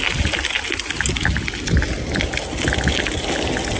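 Irregular crunches and clicks of movement along a gravel and dirt trail, over a low rumble of handling noise on the microphone.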